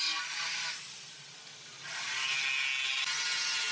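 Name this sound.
power tool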